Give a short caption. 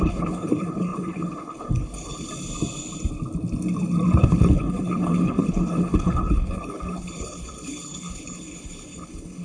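Underwater scooter's motor humming steadily, heard through the camera housing.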